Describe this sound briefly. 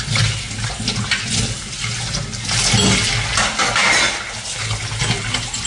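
Tap water running into a stainless steel kitchen sink as a cup and bowl are rinsed by hand, with splashing and small knocks of crockery.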